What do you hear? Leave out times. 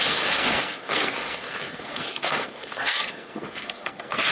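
Metal-bladed snow shovel scraping into and scooping heavy snow in a run of irregular strokes.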